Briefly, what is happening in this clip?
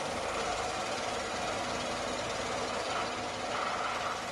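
Hydraulic vibratory hammer clamped to the top of a 1650 mm steel casing, running steadily as it drives the casing into the ground.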